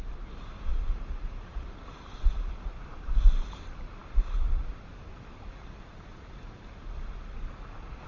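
River water flowing over a shallow gravel bed, with irregular low rumbles of wind buffeting the microphone several times.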